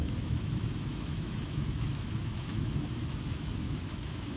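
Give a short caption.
Heavy rain falling steadily, with thunder.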